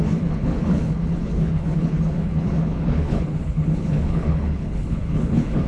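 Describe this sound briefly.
Passenger train running along the rails, heard from the back of the last carriage.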